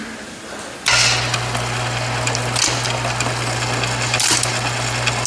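Electric typewriter switched on about a second in, its motor then humming steadily, with two sharp key strikes.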